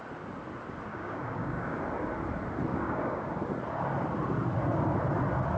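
Jet engine noise from a Boeing 737's CFM56 turbofans as the airliner passes, growing steadily louder and loudest near the end.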